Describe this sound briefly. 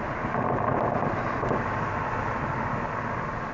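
Fireworks bursting and crackling.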